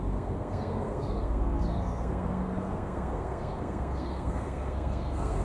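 Distant drone of a Robin HR200-160's single four-cylinder piston engine passing overhead: a steady low rumble. Birds give short, high, falling chirps now and then over it.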